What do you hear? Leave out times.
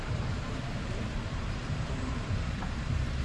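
Steady low rumble of outdoor street background noise, with no distinct event standing out.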